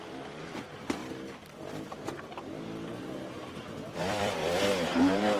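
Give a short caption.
Enduro dirt bike engines revving hard, their pitch rising and falling quickly with the throttle as the riders fight up a steep, rocky climb.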